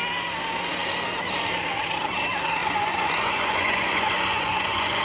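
Brushless motors and propellers of a 5-inch FPV quadcopter whining steadily as it hovers just above the grass, the props spinning inside smashed 3D-printed prop guards, with a slightly wavering pitch.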